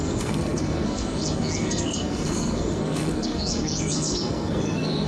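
Forest ambience: a steady hiss with a faint low hum, broken by two short runs of quick, high bird chirps, about half a second in and again around three and a half seconds in.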